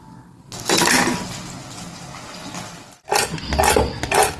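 Fried bondas dropping into and knocking about in a stainless steel bowl: a clatter about a second in, then a run of sharp knocks and rattles with a dull thump near the end.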